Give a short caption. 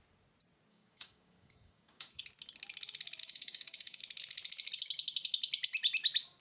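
Lovebird calling.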